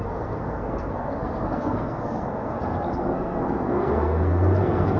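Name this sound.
traffic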